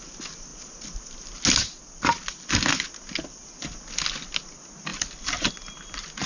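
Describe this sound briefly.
Snack packet being handled and opened: irregular rustles and crackles.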